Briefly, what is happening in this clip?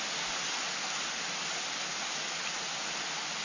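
Steady rain falling, an even hiss that holds at the same level throughout.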